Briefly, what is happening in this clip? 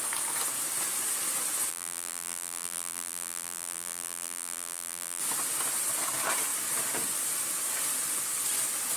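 Shrimp and chilies in a little liquid sizzling in a wok, a steady hiss. There are a few short clicks and scrapes from a wooden spatula stirring.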